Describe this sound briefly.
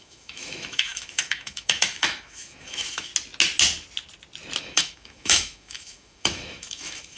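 Plastic Technic-style building parts clicking and clacking as pieces of a Happy Build Porsche 911 chassis are pressed together by hand.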